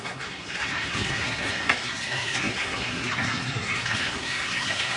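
Water running steadily from a tap into a bathtub.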